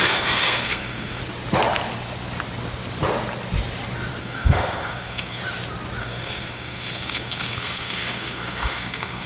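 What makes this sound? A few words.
insect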